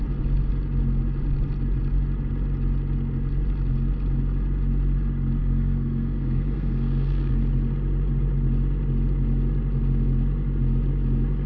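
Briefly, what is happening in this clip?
Motorcycle engine idling steadily, heard close up from a camera mounted on the bike.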